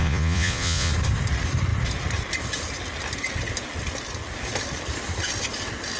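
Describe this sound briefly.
Bicycle being ridden along a paved road.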